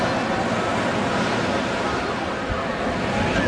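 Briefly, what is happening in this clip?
Surf washing on a beach, with many people's voices and calls mixed in throughout.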